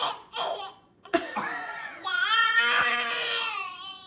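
A baby crying: a few short sobbing cries, a brief pause, then about two seconds in a long, high wail that rises and falls in pitch.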